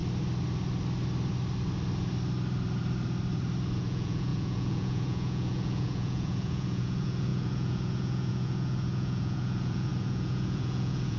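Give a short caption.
Cessna T210 Turbo Centurion's turbocharged six-cylinder engine and propeller droning steadily in flight, heard from inside the cockpit. The pitch and level hold constant throughout.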